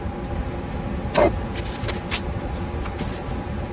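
Small hard parts and a plastic bag being handled while a resin statue is assembled: a brief squeak that falls in pitch about one and a half seconds in, then a few light clicks and taps. A steady low hum runs underneath.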